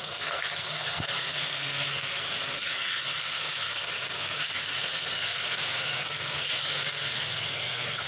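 Tempe deep-frying in a pan of hot oil: a steady sizzle with scattered pops. It grows louder about half a second in and eases a little toward the end.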